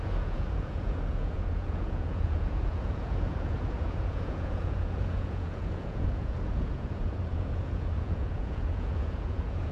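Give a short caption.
Waves surging and breaking over a rock shelf.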